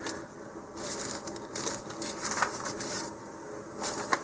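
Light handling noise: rustling of the plastic parachute, cord and paper, with a few small clicks.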